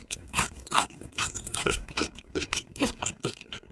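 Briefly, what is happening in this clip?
Close-miked crunching and chewing of crispy breaded fried shrimp.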